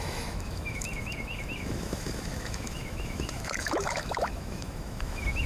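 A small fish dropped back into shallow pond water, a brief splash and slosh about four seconds in. A bird repeats a short warbling phrase several times, over a low wind rumble on the microphone.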